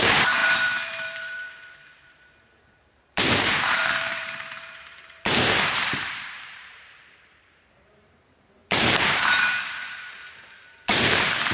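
Five suppressed single shots from an FN SCAR-H rifle with a 13-inch barrel in 7.62×51 mm, fired one at a time about two to three and a half seconds apart. Each sharp report dies away in a ringing echo lasting about two seconds.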